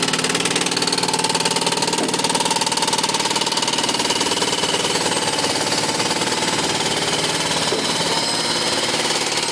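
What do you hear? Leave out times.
Jackhammer breaking up a concrete sidewalk, hammering continuously.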